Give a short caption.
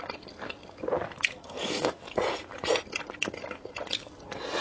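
Close-up eating sounds.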